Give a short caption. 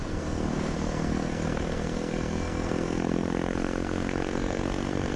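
Suzuki DR-Z400 supermoto's single-cylinder four-stroke engine running under way, its pitch drifting slowly as it pulls.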